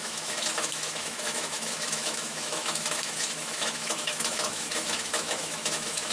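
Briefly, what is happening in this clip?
Steady rain pattering on a window pane, a dense run of tiny drop ticks with a few louder drops here and there.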